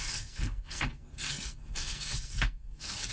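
Wooden bed slats sliding and rubbing against each other and the bed frame in about five separate rubbing strokes, each about half a second long.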